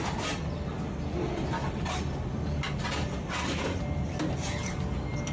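Hands handling a wall-mounted tankless gas water heater and its pipe valve: a series of sharp knocks and clicks, about eight in all, over a steady low hum.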